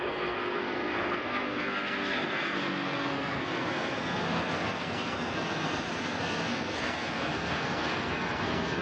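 Airbus A380's four Rolls-Royce Trent 900 turbofan engines at takeoff power as it lifts off and climbs out: a steady, loud jet noise, with faint tones sliding down in pitch over the first few seconds.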